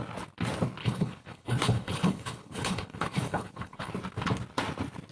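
Two people eating rice and chicken curry fast by hand: wet chewing and lip-smacking in a quick, irregular run of clicks, with fingers squelching through rice on steel plates.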